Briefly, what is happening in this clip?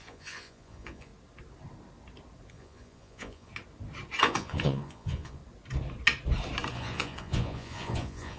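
A hobby blade scraping and shaving raised marks off plastic model-kit parts.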